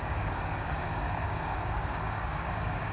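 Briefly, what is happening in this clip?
Goodyear GZ-20A blimp's twin piston engines running steadily at low power on the ground, a low, even drone.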